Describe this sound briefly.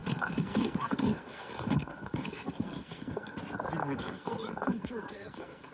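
Small electric hydraulic log splitter: knocks and handling clatter as a log is set on the beam.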